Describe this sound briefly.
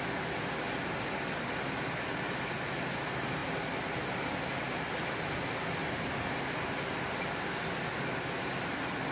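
Metal lathe running steadily while boring the inside of a large steel workpiece: constant machine and cutting noise with no breaks.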